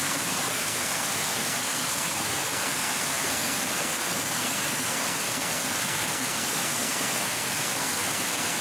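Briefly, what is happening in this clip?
Steady, unbroken rush of flowing water, like a stream or small waterfall, with no distinct events.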